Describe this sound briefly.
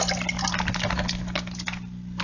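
Water poured from a plastic fish-shipping bag through an aquarium net into a plastic bucket.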